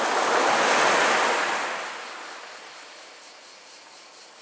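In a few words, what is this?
waves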